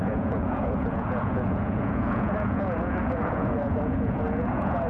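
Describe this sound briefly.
SAS Airbus A330 twin-engine jet on its takeoff roll and lift-off, engines at takeoff thrust.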